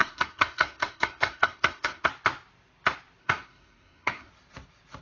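Chef's knife chopping garlic cloves on a wooden chopping board: quick, even knocks of the blade on the board, about five a second, for about three seconds, then a few slower, scattered chops.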